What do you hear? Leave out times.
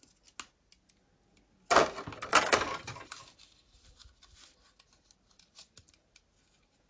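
Plastic parts of a Bandai snap-fit model kit being handled and pressed together. There are scattered sharp clicks.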